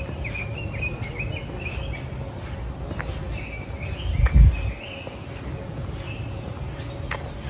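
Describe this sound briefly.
Small birds chirping in quick runs of short, high notes over a steady low rumble.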